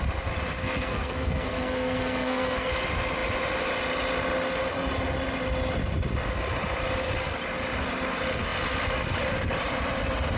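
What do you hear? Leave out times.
Caterpillar 312 hydraulic excavator running steadily with an even engine hum while it digs and swings soil.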